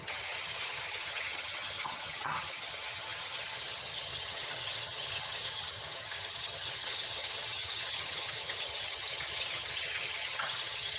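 Marinated chicken pieces sizzling as they fry in hot oil. The steady sizzle jumps up a little under half a second in as the chicken goes into the oil, and the pieces are stirred with a wooden spatula, with a few knocks against the pan.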